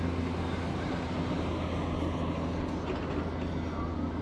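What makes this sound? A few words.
engine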